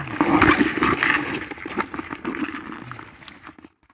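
Live rice-field crabs scrabbling in a metal bowl inside a plastic bucket: a few sharp knocks in the first second and a half, then scraping and clicking of shells and legs that fades and stops shortly before the end.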